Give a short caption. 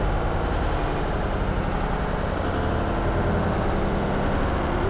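Motorcycle running steadily under way, with road and wind noise.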